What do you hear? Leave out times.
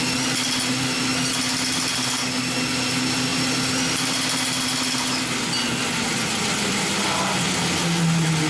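Cordless drill running and turning the go-kart's two-speed belt-and-chain drivetrain, spinning the big rear tires off the ground as a test of the transmission.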